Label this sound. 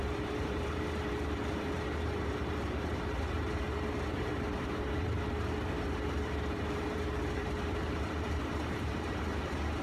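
room hum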